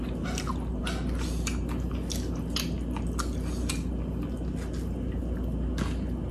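Close-miked eating sounds as a person chews chicken noodle soup: wet mouth clicks and smacks scattered throughout, over a steady low hum.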